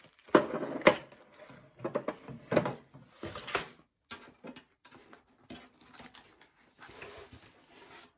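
Hard plastic knocks and clatter as the white accessory tray of a Pfaff Expression 710 sewing machine is slid and pushed onto its free arm, followed by softer scraping and rustling.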